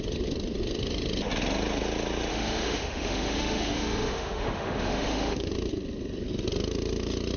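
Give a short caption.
Small single-cylinder go-kart engines, the karts' 9 hp Subaru Robin and Predator 420cc, running and revving, the pitch climbing and settling again and again.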